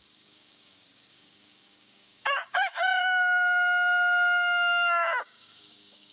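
A rooster crowing once, loud: two short opening notes about two and a half seconds in, then one long held note that cuts off sharply about three seconds later.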